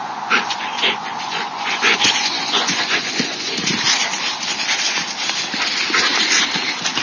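Quick, uneven footfalls and rustling on dry grass as a young Komondor runs about, mixed with knocks from the handheld camera. The crackling picks up about half a second in and stays busy.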